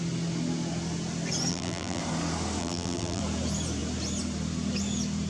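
A steady low engine-like hum under a constant hiss, its pitch stepping up slightly about halfway through, with several short high chirps from about one and a half seconds in.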